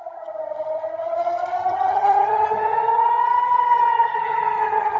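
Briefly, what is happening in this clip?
Civil defense siren wailing.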